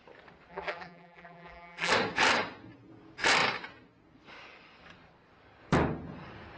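Pneumatic impact wrench hammering on a rear axle hub nut to loosen it for removing the brake drum: three short, loud bursts between about two and three and a half seconds in, then a single sharp knock about two seconds later.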